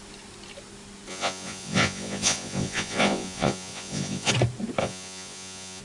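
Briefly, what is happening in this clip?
Small sharp clicks and taps of needle-nose pliers working a resistor's wire lead against metal solder turrets on a turret board, over a faint steady hum.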